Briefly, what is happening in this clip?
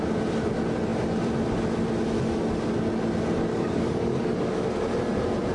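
Motorboat engine drone with wind buffeting the microphone and rushing water, as from a boat running fast alongside a foiling yacht.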